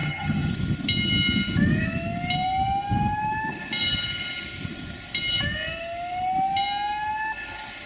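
A siren-like whooping tone that rises in pitch over about two seconds, then cuts off and starts again, repeating throughout. Under it is the low rumble of a Desiro diesel multiple unit approaching on the track.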